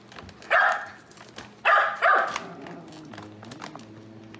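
A dog barks three times: once about a second in, then twice in quick succession near the two-second mark. Between the barks a plastic dog-food bag crinkles lightly as it is nosed.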